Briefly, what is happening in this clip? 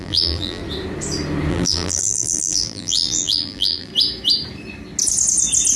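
Male kolibri ninja (konin) sunbird singing hard: rapid-fire bursts of very high, staccato notes and fast trills.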